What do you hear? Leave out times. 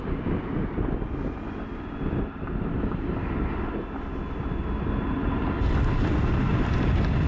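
Motorcycle engine running steadily at road speed on a gravel road, with wind noise on the bike-mounted microphone.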